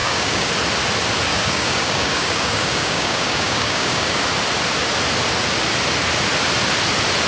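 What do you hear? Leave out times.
Steady rush of a large waterfall on the Genesee River, falling water heard from the gorge rim.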